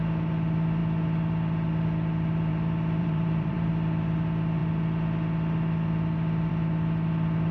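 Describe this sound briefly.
Engine of a small passenger boat running steadily underway, heard from on board as a constant loud hum at an unchanging pitch.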